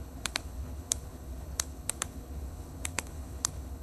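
Sharp button clicks from a FLIR E4 thermal camera being operated, about nine presses at uneven intervals with some in quick pairs, as its temperature scale is switched to manual and adjusted. A low steady hum runs underneath.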